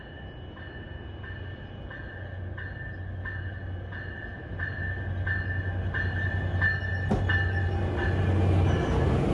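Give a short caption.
NJ Transit ALP-45A locomotive arriving at a station platform.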